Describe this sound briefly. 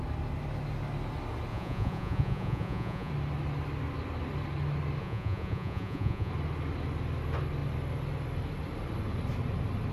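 Diesel engine of an RA2 railcar idling at standstill, heard inside the passenger saloon as a steady low hum that slowly swells and eases.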